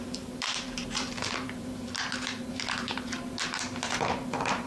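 Plastic anti-static bag being pulled open by hand, crinkling in irregular sharp crackles.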